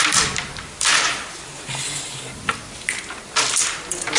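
A carrom shot: a sharp clack as the striker hits the coins, then knocks as striker and coins rebound off the board's wooden frame about a second in. Lighter scattered clicks follow as pieces are handled on the board.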